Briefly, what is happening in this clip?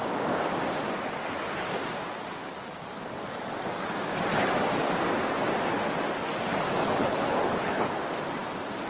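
Small waves breaking and washing up on a sandy beach.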